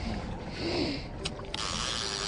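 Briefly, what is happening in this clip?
Small boat under way on a Yamaha outboard: a steady low rumble of the motor and water against the hull, with wind on the microphone.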